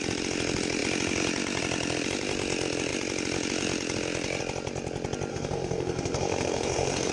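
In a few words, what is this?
chainsaw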